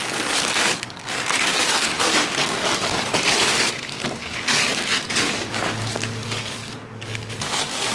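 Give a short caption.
Tissue paper and garment wrapping rustling and crinkling as a box of clothes is unpacked by hand.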